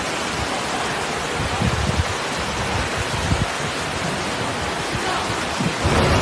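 Floodwater rushing through a street: a steady, rushing noise of fast-moving water with a few low rumbles, growing louder about five and a half seconds in.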